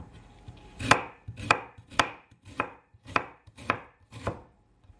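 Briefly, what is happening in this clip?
Chef's knife slicing shallots on a wooden cutting board.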